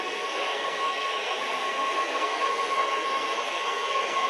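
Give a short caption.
Train approaching, its running noise growing steadily louder, with a steady high whine over it.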